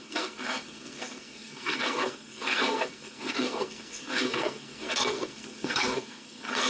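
Thick coxinha dough of chicken broth and wheat flour being stirred hard in a pan on the stove, the scraping strokes coming about one to two a second. Two sharper knocks against the pan come about two-thirds of the way through.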